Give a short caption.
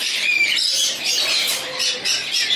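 Many caged parrots, lorikeets among them, screeching and chattering at once in a dense, overlapping chorus of shrill calls that keeps up without a break.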